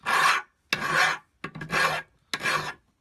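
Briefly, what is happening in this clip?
A hand file is drawn in steady, evenly spaced strokes across the steel of a rusty, heavily pitted bolt cutter clamped in a vise, filing away the pitting.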